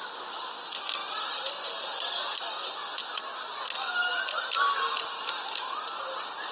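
Sharp, irregular taps and clicks, a few a second, from small birds pecking at a suet ball in a mesh net and shifting on the feeder perch, with faint bird chirps underneath.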